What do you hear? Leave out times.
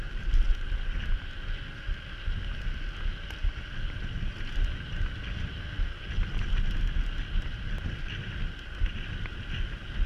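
Wind rushing over the microphone on a moving mountain bike, over a steady whir from the bike, with a few sharp knocks and rattles.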